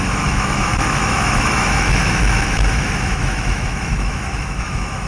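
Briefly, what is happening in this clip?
A 50cc scooter engine running at riding speed, its pitch rising and falling with the throttle, under heavy wind rumble on the microphone.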